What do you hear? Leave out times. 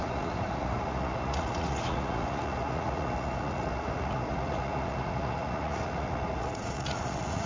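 Single-burner canister gas stove running with a steady roar under a pan of sausages and fries, the food sizzling.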